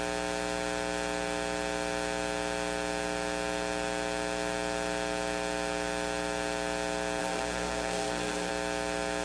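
Steady electrical mains hum, buzzy with many overtones, holding at one pitch and level throughout, over a faint hiss.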